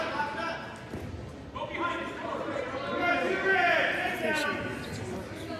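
Indistinct voices of people in a reverberant school gym calling out during a wrestling bout, loudest about four seconds in, with a short thump soon after.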